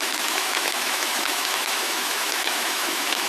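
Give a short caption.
Steady rain falling, with many sharp drop hits clicking through a high hiss.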